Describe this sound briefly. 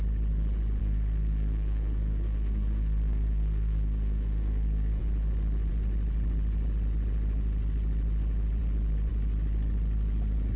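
Motor cruiser's inboard diesel engine running loudly and steadily at cruising speed, a constant low hum that does not change in pitch.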